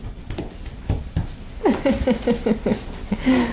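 A person's voice making a quick run of about seven short pitched sounds, about two seconds in, after a few soft taps.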